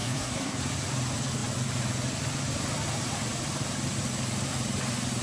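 A four-wheeler ATV engine running at a low, steady speed as the quad wades through a creek, with water churning around its wheels.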